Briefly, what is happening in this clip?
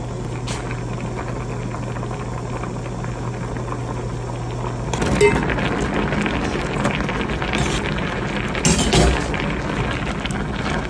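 Kitchen cooking sounds: boiled eggshells cracking and being peeled, a plastic bag crinkling as rice cakes are tipped into a pot of tteokbokki sauce, and the sauce simmering.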